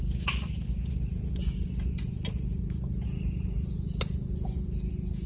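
A thin metal crab hook probing a crab burrow in mangrove mud, giving faint scrapes and clicks. A steady low rumble runs underneath, and one sharp click comes about four seconds in.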